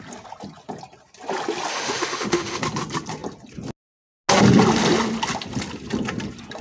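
Ice and water tipped out of freezer tubs into a plastic drum, pouring and splashing. It breaks off briefly about three and a half seconds in, then starts again with a sudden louder splash that trails away.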